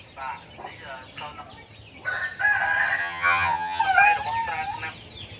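A rooster-like crow: one long call starting about two seconds in, held at first and then wavering and falling over nearly three seconds, after a few short faint sounds.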